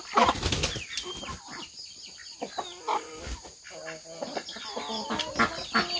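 Chickens clucking in a run of short, overlapping calls, with a brief burst of noise about half a second in.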